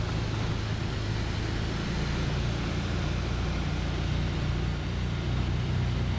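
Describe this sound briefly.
A motor running steadily: a low, even hum under a broad rush.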